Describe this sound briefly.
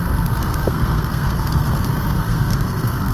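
Wind rushing over the microphone of a camera riding on a moving bike: a steady low rumble with scattered small rattles and knocks from the mount and the road surface.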